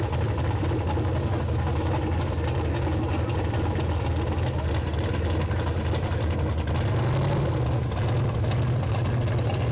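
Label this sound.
race car engine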